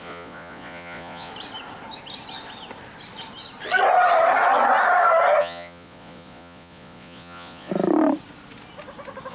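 Young African elephant calf screaming for about two seconds under attack by lions, followed by a shorter, lower call.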